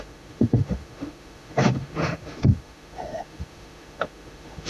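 Open-end wrench turning the adjusting nut on the parking-brake tensioner rod under a Toyota Yaris handbrake lever: scattered small metal clicks and knocks, with one louder knock about halfway through.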